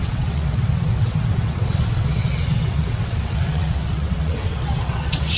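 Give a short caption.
Outdoor forest ambience: a steady high insect drone over a low steady rumble.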